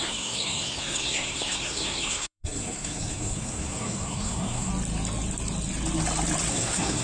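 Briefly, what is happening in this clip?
Farmyard fowl giving scattered short calls over a steady high-pitched chirring in the background.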